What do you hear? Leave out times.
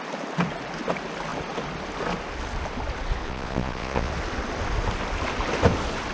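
Rushing water of a shallow riffle streaming past a canoe, with scattered small knocks and taps on the hull.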